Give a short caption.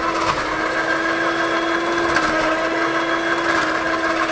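Electric hand mixer running steadily, its beaters whisking thick chocolate cake batter; the motor's hum wavers slightly in pitch now and then.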